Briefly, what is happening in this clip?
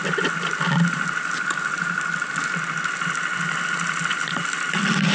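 Underwater sound picked up by an action camera in its waterproof housing while diving over a weedy seabed.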